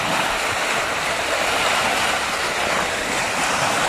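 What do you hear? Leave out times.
Choppy wind-driven river waves washing and splashing in a steady rush.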